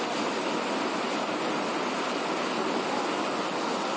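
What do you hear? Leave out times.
Heavy rain pouring down in a steady, dense hiss that holds at one level throughout.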